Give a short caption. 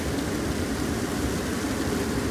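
Steady cockpit noise of a Beechjet 400XP twin-turbofan business jet on approach in heavy rain: airflow and engine noise with rain on the windshield, even and unbroken.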